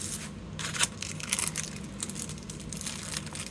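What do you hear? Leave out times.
Fingers and palms rubbing thin artist tissue paper over an inked gel printing plate, burnishing it down onto the plant stems and leaves beneath: a continuous scratchy rustle and crinkle of skin on paper.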